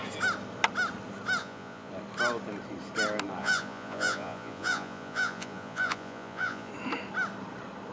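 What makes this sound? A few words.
bird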